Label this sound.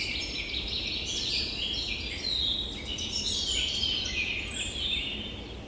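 birds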